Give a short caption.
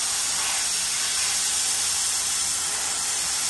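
Pressure washer wand spraying water onto car floor mats: a steady, dense hiss.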